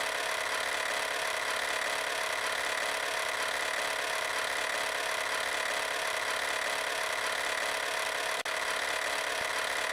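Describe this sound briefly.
Steady, unchanging machine-like whirring with a constant hiss that holds at one level throughout, with no separate calls or knocks standing out.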